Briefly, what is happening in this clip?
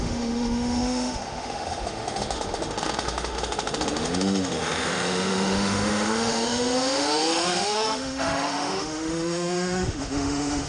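Small motorcycle engines on the move, the nearer one revving.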